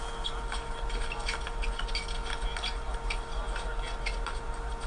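Irregular light clicks and taps, several a second, over a steady low hum.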